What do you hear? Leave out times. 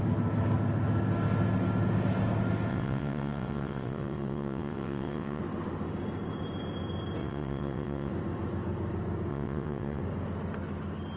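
Slow-moving freight train of loaded flatcars rolling behind a GE ES44 diesel locomotive, its engine running steadily under the rumble of the wheels. A few brief high wheel squeals come through.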